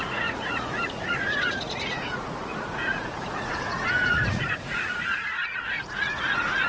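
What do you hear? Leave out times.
Many birds calling at once, dense overlapping calls that come in bouts.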